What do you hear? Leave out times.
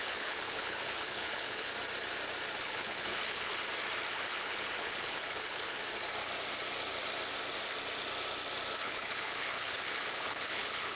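Saab 9-3's 2.0-litre turbocharged four-cylinder engine idling steadily, heard up close in the open engine bay. The engine logs random misfire codes, though no misfire can be felt.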